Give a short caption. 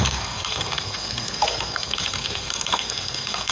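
Campfire crackling faintly with scattered sharp clicks and pops, over a steady high-pitched whine in the background.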